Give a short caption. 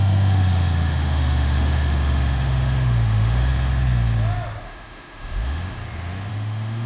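An off-road jeep's engine is revving under load as it climbs a steep rocky dirt slope, its pitch rising and falling again and again.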